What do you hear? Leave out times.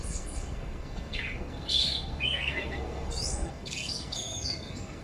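Birds chirping and singing.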